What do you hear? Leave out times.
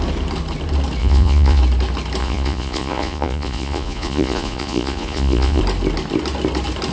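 Sewing machine running fast for hand-guided machine embroidery, the needle stitching through a hooped towel in a rapid, steady patter.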